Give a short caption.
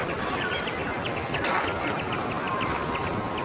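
Rural field ambience: many short bird chirps and calls over a steady high insect buzz.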